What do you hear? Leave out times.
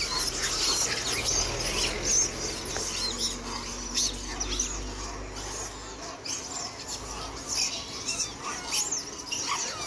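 Rhesus macaques making many short, high-pitched squeaks and chirps as they crowd around for carrots.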